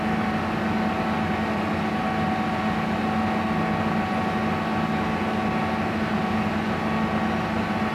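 A steady hum with several steady tones over an even hiss, unchanging throughout.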